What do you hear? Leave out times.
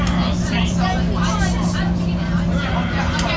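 Interior sound of a school bus on the move: its diesel engine runs with a steady low hum.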